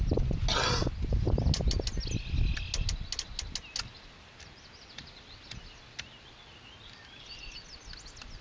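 Small birds chirping over and over, over low rumbling noise and a quick run of sharp clicks in the first four seconds, after which only the chirping remains.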